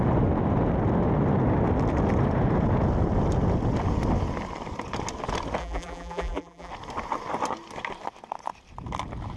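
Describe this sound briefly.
Trek Slash 8 mountain bike rolling down loose rocky singletrack: tyres crunching over stones, with many quick rattles and clicks from the bike over the bumps.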